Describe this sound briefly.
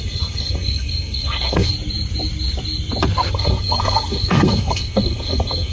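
Night insects chirping in a fast, even pulsing rhythm over a low steady hum, with a few short knocks scattered through.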